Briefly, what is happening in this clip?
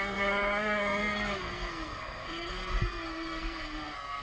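Jawa 50 Pionýr's 50cc single-cylinder two-stroke engine racing at high revs.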